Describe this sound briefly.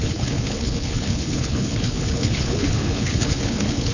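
Wood fire burning in a fireplace: a steady hiss and crackle of burning logs over a low rumble, with a few small pops standing out.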